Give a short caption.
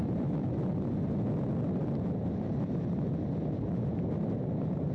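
Hurricane Katrina's winds blowing hard across the microphone in a loud, unbroken roar of gusts.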